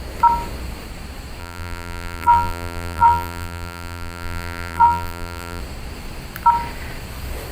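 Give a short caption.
Nokia 3806 key-press tones: short, separate beeps, one per key press as the menu is scrolled, at an uneven pace and sometimes two in quick succession.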